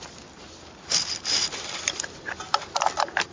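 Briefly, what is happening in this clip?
1956 Packard 374 V8 being turned over by hand with a wrench on the crankshaft bolt: scattered metal clicks and scraping.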